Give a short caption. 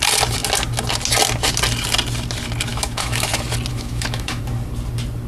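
Foil wrapper of a 2015 Panini Spectra football card pack being torn open and crinkled.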